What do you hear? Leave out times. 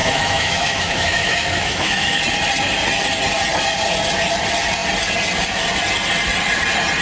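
Unrebuilt Bulleid air-smoothed Pacific steam locomotive running slowly past and away along the track: a steady sound of wheels and running gear on the rails, with a faint thin squeal held over it.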